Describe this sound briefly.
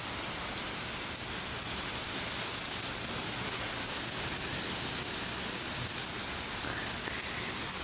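Heavy thunderstorm rain pouring down steadily, an even hiss of rain on pavement and roofs.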